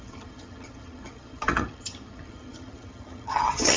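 Close-miked eating sounds: faint clicks, a brief mouth noise about halfway through, then loud slurping and smacking near the end as a chopstick-load of seasoned vegetables is drawn into the mouth.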